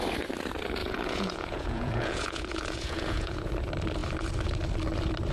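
Ice skate blades scraping and clicking on natural ice as skaters stroke past, the sharp clicks coming irregularly over a low wind rumble.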